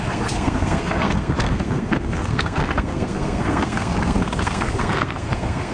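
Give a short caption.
Freight train of double-deck car-transporter wagons passing close at speed: a continuous loud rush of wheels on rail and wind, with a steady scatter of clicks and clatter from the wheels over the track.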